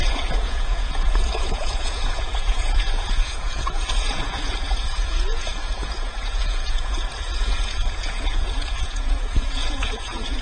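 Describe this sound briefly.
Kayak paddles dipping and splashing in river water as the boat is manoeuvred, over a steady low rumble on the microphone.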